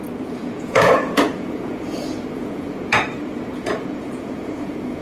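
A few short knocks and clinks of dishware on a table, four in all, the loudest about a second in.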